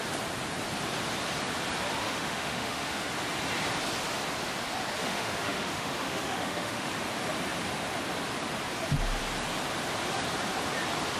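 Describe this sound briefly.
Ocean surf breaking and washing up the beach, a steady rushing of waves.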